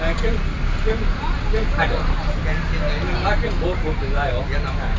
旗津區振興里, Kaoshiung City - Seaside Park
In the shade under a tree, Traffic Sound, Hot weather, Tourist
Kaohsiung City, Taiwan, 14 May 2014